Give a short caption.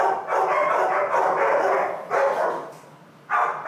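A pack of large dogs barking.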